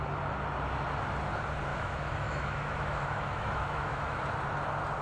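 Engines running in a steady drone with a constant low hum, holding level throughout.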